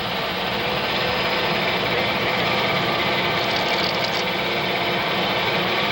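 Metal lathe running while a twist drill bores into a stainless steel rod under coolant: a steady mechanical noise, with a brief higher hiss about three and a half seconds in.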